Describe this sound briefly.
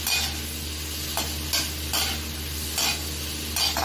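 Perforated metal spatula scraping and clinking against a metal kadhai as pieces of pointed gourd (parwal) are stir-fried.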